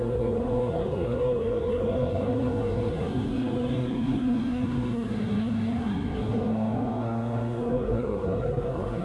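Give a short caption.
Yamaha R6 inline-four engine running hard on a race track, its pitch slowly climbing and falling through long pulls.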